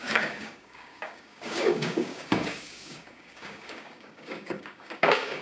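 Cardboard packaging being handled: several short scraping, rustling bursts as a large speaker carton is slid off and moved, with a sharp knock about halfway through.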